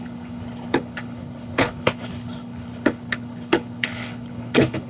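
A series of sharp, short clicks at uneven spacing, roughly one every second or so, over a steady low hum.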